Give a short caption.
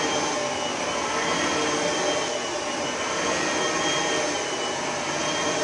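Oreck bagged upright vacuum cleaner running steadily on carpet, its motor pitch wavering slightly as it is pushed back and forth.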